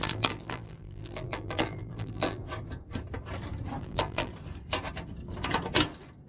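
Irregular sharp clicks, knocks and scraping of a metal pry bar levering against an aluminum car fender's mounting bracket, working at the clip that holds the fender on.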